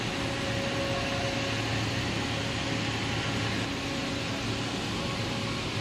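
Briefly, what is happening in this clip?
Steady machine noise of a running glass tempering furnace line: an even noise with a few held hum tones underneath.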